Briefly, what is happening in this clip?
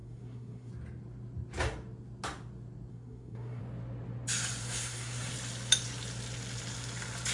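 Cooking at an electric hob: handling clatter and a few knocks and clinks, over a steady low hum from the cooktop.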